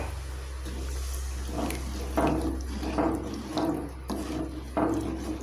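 Wooden spatula stirring water into thick curry masala in a metal kadai: a couple of knocks near the start, then repeated sloshing, scraping strokes about one to two a second.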